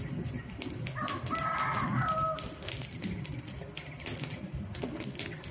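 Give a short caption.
Wood campfire crackling, with a dense run of sharp pops and snaps over the low rush of the flames.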